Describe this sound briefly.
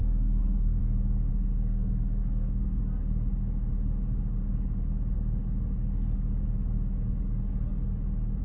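A vehicle engine running at low revs, heard from inside the cab as a steady low rumble.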